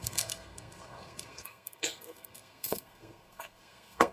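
A handful of short, sharp clicks and clinks of cutlery against a plate as Maggi noodles are eaten.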